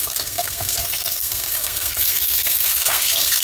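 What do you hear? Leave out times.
Birria tacos frying on an electric griddle, crackling and sizzling steadily, with occasional taps and scrapes of a slotted spatula against the griddle surface.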